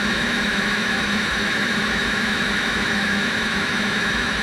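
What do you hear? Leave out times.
Van's RV-10 piston engine and propeller running steadily in cruise flight, a loud drone mixed with wind rush on an externally mounted camera.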